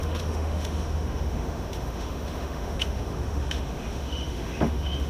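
Steady high insect chirring in the background, with scattered light clicks of a spoon against a plastic lunch box and a low steady hum.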